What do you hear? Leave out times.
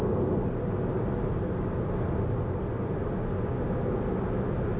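Steady engine and road noise inside the cabin of a Honda S660 being driven, its mid-mounted 658 cc turbocharged three-cylinder running evenly with no change in pace.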